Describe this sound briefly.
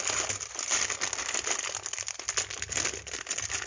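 Plastic bags crinkling as they are handled: a clear zip bag of loose Lego parts and sealed printed Lego polybags.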